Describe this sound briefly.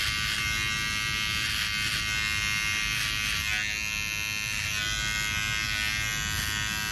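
Electric beard trimmer running with a steady buzz as it is worked through a beard, setting the cheek and neck lines.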